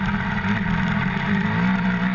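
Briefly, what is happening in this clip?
Honda CRF motocross bike's single-cylinder four-stroke engine being ridden hard on a dirt track.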